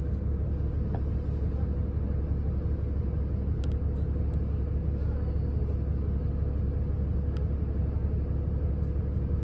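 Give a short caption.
City bus standing with its engine idling: a steady low rumble with a constant hum, heard inside the passenger cabin.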